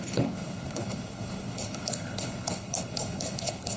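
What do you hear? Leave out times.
Small irregular clicks and ticks of wires being tucked into a plastic housing by hand.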